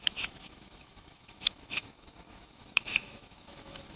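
Old hacksaw blade scraping out the slots between the copper commutator bars of a starter motor armature, clearing out carbon brush debris: short, faint scratching strokes, a few at a time.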